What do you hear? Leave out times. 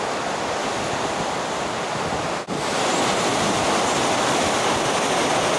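Rough sea surf breaking and churning in a continuous wash of noise, with wind buffeting the microphone.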